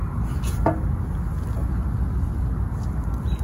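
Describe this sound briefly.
Hand weeding with a garden trowel.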